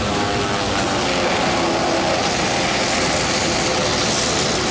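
Bristol Mercury nine-cylinder radial engine of a 1930s RAF propeller aircraft running steadily at power, a loud, unbroken sound with many stacked engine tones.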